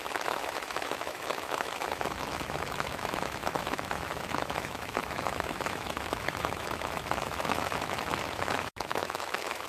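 Heavy rain pattering steadily, mixed with the rush of floodwater running fast down a concrete stormwater channel. The sound cuts out for an instant just before the end.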